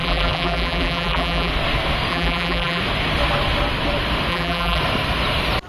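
Steady rushing noise of wind and fast-flowing floodwater on a swollen river. It cuts off abruptly near the end.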